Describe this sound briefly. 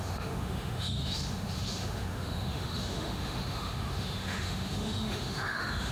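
Small birds chirping and twittering in quick, repeated short calls over a steady low background rumble.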